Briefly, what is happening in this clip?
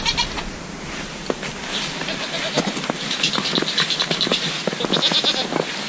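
Dairy goats bleating: three high, wavering calls.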